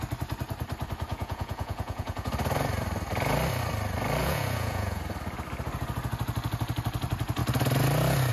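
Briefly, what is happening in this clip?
Suzuki Grasstracker BigBoy's single-cylinder four-stroke engine idling through a Supertrapp exhaust.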